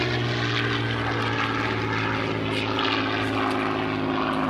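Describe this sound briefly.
Rolls-Royce Merlin piston engine noise from a propeller warbird flying past, loud and steady, its engine note sliding slowly down in pitch as the aircraft goes by.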